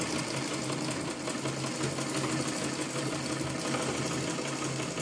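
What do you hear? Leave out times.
Butterfly treadle sewing machine running steadily under foot power, its needle bar and balance wheel turning with a fast, even mechanical clatter. It is running empty, with no fabric under the needle.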